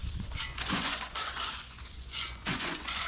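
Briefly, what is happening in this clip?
Crushed-stone ballast being shovelled from a pile into a steel wheelbarrow, the stones crunching and rattling into the pan again and again at an uneven pace.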